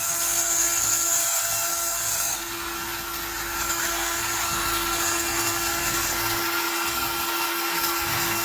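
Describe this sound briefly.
CNC router spindle whining steadily at high speed as a single-flute upcut spiral bit cuts 3/8-inch cast acrylic.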